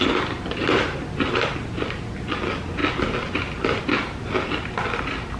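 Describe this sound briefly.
A person chewing crunchy chocolate- and peanut-butter-coated popcorn: a run of irregular crunches, a few louder than the rest.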